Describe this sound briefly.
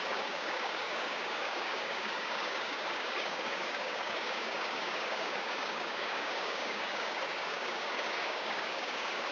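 Shallow, rocky creek rushing steadily over stones and small riffles.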